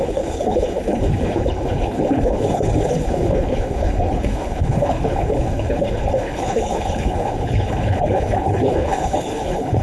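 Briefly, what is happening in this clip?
Muffled underwater noise picked up through a waterproof camera housing: water moving and gurgling against the camera during a scuba dive.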